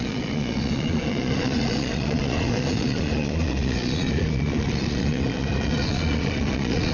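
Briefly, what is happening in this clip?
Empty intermodal well cars of a freight train rolling past at close range: steady rumble and clatter of steel wheels on the rails.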